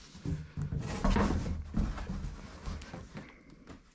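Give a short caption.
Heavy cardboard shipping box being handled and shifted: irregular knocks, scrapes and rustles of cardboard.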